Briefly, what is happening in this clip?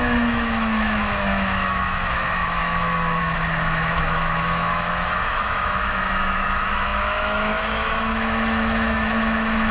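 BMW S1000RR inline-four sportbike engine heard from an onboard camera while lapping a track, mixed with wind noise.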